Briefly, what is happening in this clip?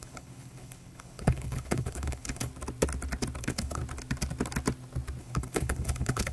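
Typing on a computer keyboard.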